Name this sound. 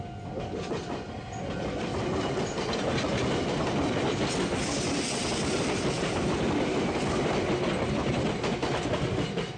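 train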